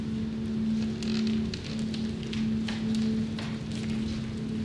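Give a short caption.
A steady low hum runs throughout, with faint scattered clicks and shuffles of actors' feet and robes as the chorus moves across the stage.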